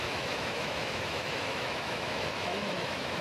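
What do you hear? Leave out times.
Loud, steady rush of a waterfall pouring into a pool close by.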